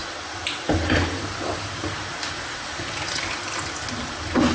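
A metal slotted spoon clinking against a ceramic plate as pieces of fried liver are lifted out of hot oil and tipped onto it: a sharp ringing clink at the start, a few lighter clicks about a second in, and a duller knock near the end, over a steady faint sizzle of the frying oil.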